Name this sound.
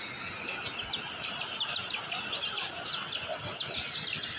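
chicks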